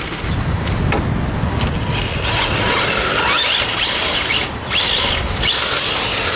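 Radio-controlled car's motor whining as the car drives, the pitch rising and falling about two and a half to four and a half seconds in as it passes close, then holding a steady high whine near the end.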